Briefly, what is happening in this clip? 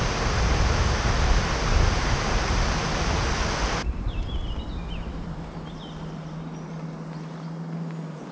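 Water cascading over and through the top gates of a canal lock into the chamber, a steady loud rush.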